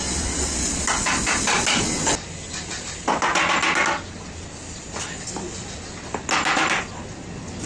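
Hammer driving nails into the corner joints of a wooden door frame made of softwood battens. The blows come in four quick runs of light taps, a couple of seconds apart.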